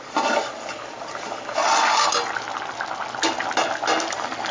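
Aluminium plate lid clinking against a pot of thick curry and being handled, with a louder noisy stretch about two seconds in. It ends with a few sharp pops as the thick kulambu boils.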